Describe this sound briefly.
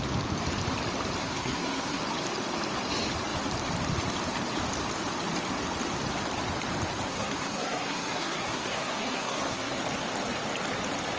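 Shallow mountain river running fast over boulders and cobbles: a steady rush and babble of water.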